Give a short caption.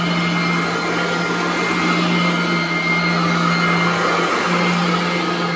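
Royal commercial upright vacuum cleaner running on carpet: a steady motor hum with a thin high whine.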